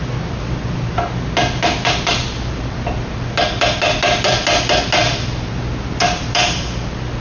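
Light metal-on-metal taps and clicks while connecting rods are fitted to an aircraft engine crankshaft, each with a short ring. They come in three quick groups: about four, then about eight, then two. A steady low hum runs underneath.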